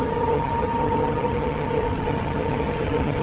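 Steady background drone: two held tones over a low rumble, unchanging, with no other events.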